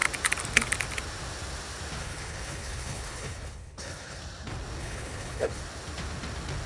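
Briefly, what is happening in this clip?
Chollima-1 rocket engines firing at launch: a steady, deep rushing rumble.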